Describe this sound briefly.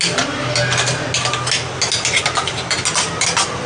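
A utensil knocking and scraping against a steel mixer-grinder jar and a glass bowl as ground jackfruit seeds are emptied out.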